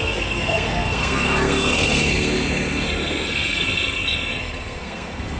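A vehicle passing by, its noise swelling to a peak about one and a half seconds in and fading away over the next few seconds.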